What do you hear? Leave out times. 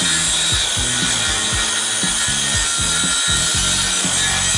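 A knock-off DeWalt-branded 185 mm corded circular saw running at full speed and cutting through half-inch marine plywood: a steady whine over continuous sawing noise.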